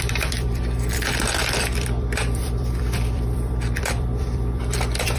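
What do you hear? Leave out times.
Small metal charms clicking together and a small plastic bag crinkling as they are handled and put away.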